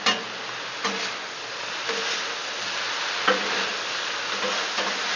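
Sauced noodles sizzling on the steel top of a Blackstone flat-top griddle while two metal spatulas toss them, with several clicks and scrapes of spatula against steel.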